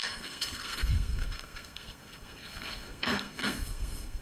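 Thin wooden pads being handled and set down on a wooden workbench: a light click near the start, a low thump about a second in, and two sharp taps a little past three seconds.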